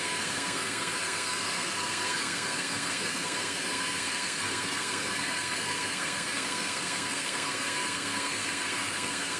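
Tormach 15L Slant Pro CNC lathe running with its spindle turning, a steady whir with several constant whining tones, while a grooving tool faces off the end of a small titanium rod.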